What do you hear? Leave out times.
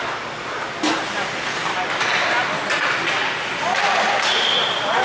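Ice hockey play: sharp clacks and knocks of sticks and puck, some against the boards, over indistinct shouting from players and spectators.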